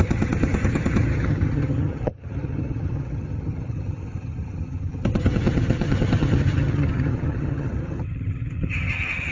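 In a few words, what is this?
gunfire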